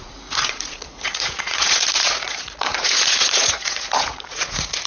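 Dried artichoke head crackling as hands pull apart its dry, papery bracts, in a string of crisp crackly bursts that are loudest about two to three and a half seconds in.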